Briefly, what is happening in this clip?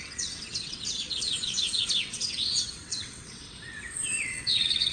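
Songbirds singing: repeated rapid high trills and short chirps, over a faint low hum.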